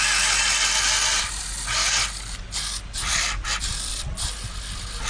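Small electric motors and gearboxes of two RC toy cars whining as they strain against each other in a tug-of-war on sand. The whine runs steadily for about two seconds, then cuts in and out in short bursts.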